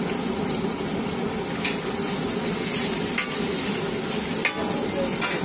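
Chicken leg pieces deep-frying in hot oil in a large iron kadai, a steady sizzle, with a few light clicks and scrapes of a metal spatula against the pan as the pieces are stirred.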